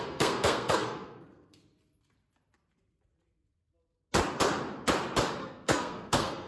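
Glock 26 9mm pistol firing two quick strings: about five shots at the start, then after a pause of about three seconds about seven more. Each shot rings on in the echo of an indoor concrete range.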